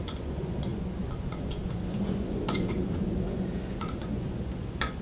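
Light metal clicks and clinks of a hand wrench on the bushing screws of a large multi-groove V-belt pulley as it is drawn tight onto the shaft, at uneven intervals, with one sharper clink about four and a half seconds in. A faint steady low hum runs underneath.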